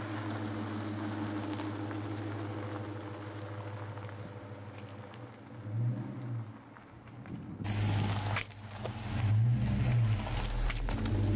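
A car driving on a gravel road: the engine runs steadily and fades as the car pulls away. About two-thirds through, the engine is suddenly louder and close, with tyres crunching gravel as the car rolls over a polymer rifle magazine.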